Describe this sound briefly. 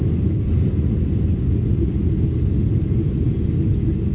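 Steady low rumble inside the cabin of a Boeing 777-300ER on final approach: its GE90-115B engines and the airflow over the airframe.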